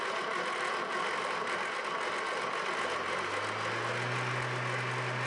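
Starter motor of a 1098 A-series engine on a stand, powered straight from a battery, cranking the engine over without it firing for a compression test: a steady mechanical whirr. About three seconds in, a steady low hum rises slightly and then holds.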